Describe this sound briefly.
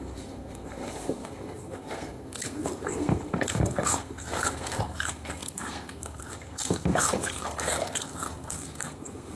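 A person biting into a sandwich and fries and chewing close to the microphone: irregular crunches, clicks and mouth smacks.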